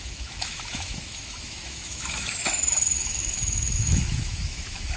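Water buffalo wading in a shallow muddy pond, with faint sloshing of water over a low rumble that swells towards the end. A faint, thin, high whistle is heard for about two seconds in the middle.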